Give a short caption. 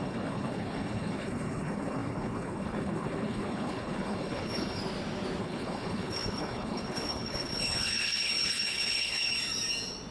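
An EP20 electric locomotive hauling a Talgo passenger train approaches with a steady rumble of wheels on rail.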